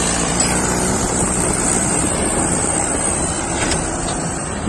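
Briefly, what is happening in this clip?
Diesel engine of a Swaraj 843 XM tractor working hard while the tractor, hauling a loaded trailer, is stuck in soft ploughed soil, with wind buffeting the microphone.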